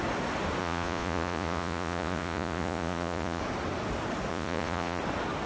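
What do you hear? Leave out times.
Steady rush of a rocky mountain stream tumbling over boulders and small cascades.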